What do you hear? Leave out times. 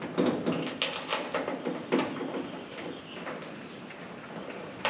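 Bolts being started by hand into a steel tool cabinet while fitting its handle.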